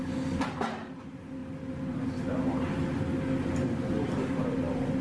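A metal spatula and fork clink against a steel teppanyaki griddle as the chef cuts and scrapes calamari, with two sharp taps about a second in. Under it runs a steady mechanical hum.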